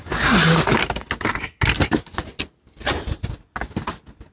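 Handling noise from someone climbing out of a car seat while holding the phone: about a second of rustling near the start, then scattered bumps and clicks of clothing and hands against the seat and door.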